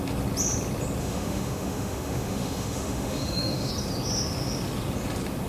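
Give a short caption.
Small songbirds chirping.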